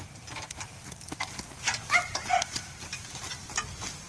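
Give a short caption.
A horse pulling a two-wheeled cart over a dirt arena.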